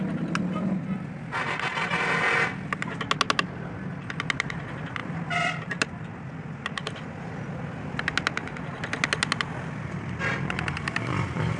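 Hand wood-carving chisel working a relief panel in short strokes, giving several quick runs of sharp ticks. Under them runs a steady low hum of traffic, with a brief high tone about halfway through.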